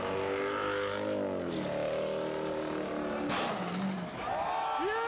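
Car engine held at high revs while the car spins donuts with its tyres spinning. Its pitch dips and climbs again about one and a half seconds in. A short loud rush of noise comes a little past halfway, followed by wavering rising-and-falling tones near the end.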